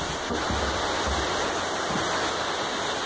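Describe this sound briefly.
Creek water rushing steadily below, growing gradually louder.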